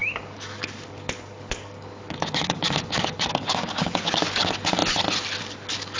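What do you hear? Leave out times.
23-day-old puppies stirring and crawling on wooden boards: many small claw taps and scratches.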